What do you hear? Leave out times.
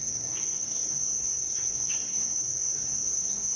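A steady, high-pitched insect chorus buzzing without pause, with a few faint bird chirps over it.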